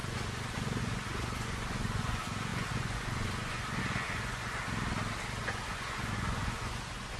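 A dozing tabby cat purring, a low steady rumble that swells and dips about once a second with its breathing.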